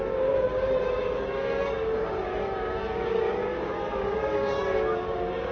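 Several mini sprint race cars' engines running hard at high revs, their overlapping pitches wavering up and down as they circle the dirt oval.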